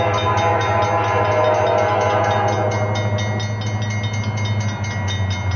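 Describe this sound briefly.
Diesel freight locomotives sounding the air horn as they approach, in long blasts with a short one in between, repeated: the grade-crossing signal.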